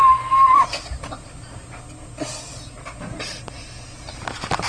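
A boy's yell, one held high-pitched cry lasting just under a second, followed by scattered clicks and rustling.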